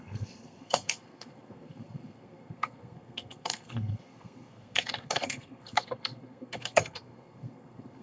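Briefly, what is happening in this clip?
Typing on a computer keyboard: quiet key clicks in short runs separated by pauses.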